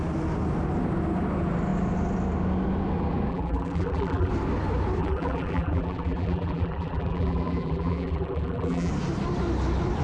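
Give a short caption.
Go-kart driven at race pace: a motor whine that rises and falls as it speeds up and slows through the corners, over steady wind and tyre noise.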